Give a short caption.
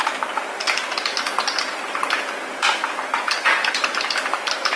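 Typing on a low-profile computer keyboard: quick runs of light key clicks broken by short pauses.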